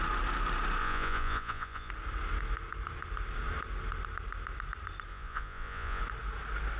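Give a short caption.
Kart engine running hard, with wind buffeting the onboard camera.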